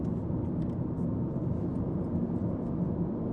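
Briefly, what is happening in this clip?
Steady cabin noise of a Subaru Impreza Sport 1.6i-L (FB16 1.6-litre flat-four, Lineartronic CVT) cruising on the open road: a low rumble of tyres and engine heard from inside the car.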